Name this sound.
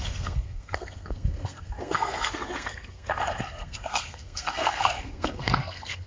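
fish splashing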